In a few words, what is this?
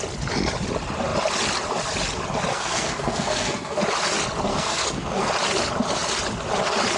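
wading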